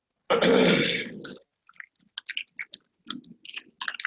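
A person clearing their throat close to the microphone about half a second in, a loud burst that fades over about a second. It is followed by scattered faint mouth and lip clicks.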